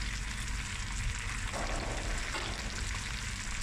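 Whole fish and sliced onions shallow-frying in hot oil in a stainless steel pan, sizzling steadily. The fish is fried crisp.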